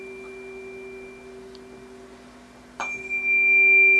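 Tuning fork ringing as a single high, steady tone that fades away. It is struck again about three seconds in and rings out loud and sustained. A low steady hum sits beneath it.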